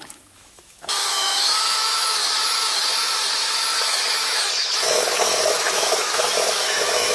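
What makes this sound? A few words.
drill mixer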